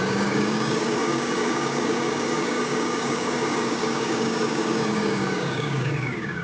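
Electric mixer whipping cream and mascarpone with sugar, a steady motor whine with the beaters churning the mix. The pitch settles after spinning up, then falls away near the end as the mixer slows to a stop.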